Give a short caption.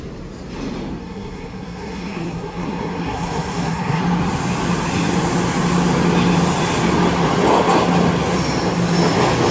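Toronto Rocket subway train arriving at an underground platform and braking to a stop.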